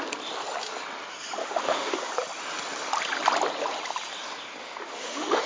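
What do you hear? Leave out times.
Shallow river water sloshing and splashing irregularly in small, uneven bursts.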